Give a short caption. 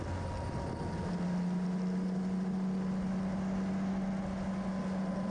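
Engine of the vehicle carrying the camera, running steadily at road speed over constant wind and road rush.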